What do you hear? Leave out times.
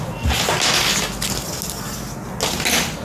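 Handling a plastic ruler and pen on a sheet of pattern paper: soft paper rustles and scrapes as the ruler is slid and lines are drawn.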